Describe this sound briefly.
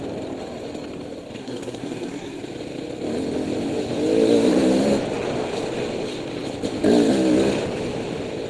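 Dirt bike engine heard up close from the moving bike, revving up and down with the throttle; its pitch climbs in several short surges.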